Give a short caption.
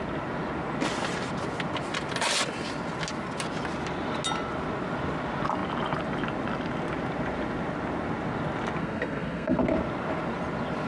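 Clinks and knocks of enamel mugs and a kettle being handled, scattered over a steady background hiss.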